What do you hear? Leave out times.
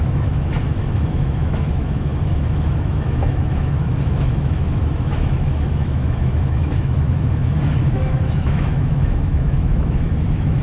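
Passenger train running on the line: a steady rumble of the coaches with the wheels clicking over rail joints.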